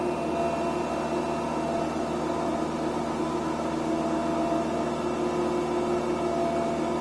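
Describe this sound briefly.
Bridgeport CNC milling machine running with a steady hum of several tones.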